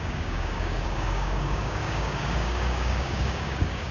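Steady street traffic noise, a rumble of passing cars and motorbikes with wind on the microphone. There is a short knock near the end.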